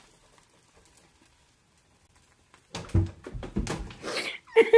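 A boy's laughter: nearly quiet for the first three seconds, then loud, breathy bursts of laughing and gasping, with a higher pitched laugh near the end.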